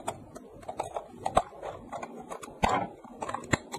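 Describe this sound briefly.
Hard plastic clicking and clattering from handling a battery-operated clear-gear toy train: turning it over, removing the battery cover and pressing AA batteries into the spring contacts. The clicks come irregularly throughout.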